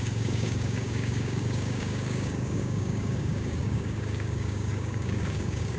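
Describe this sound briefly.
Gran Max van's engine running steadily as it drives over a rough dirt track, a low steady drone with road and wind noise.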